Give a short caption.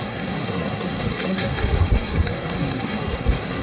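Steel spoon scraping and clinking against a small stainless steel bowl as baby cereal is stirred into milk.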